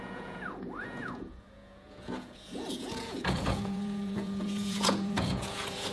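Bambu Lab X1-Carbon 3D printer running, its fans humming steadily and its stepper motors whining in a pitch that rises and falls about half a second in as the toolhead moves. Clicks and knocks in the second half.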